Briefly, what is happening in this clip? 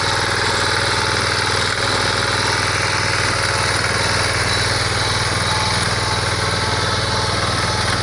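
BCS reaper binder's engine running steadily while the machine cuts wheat, its tone drifting slowly up and down.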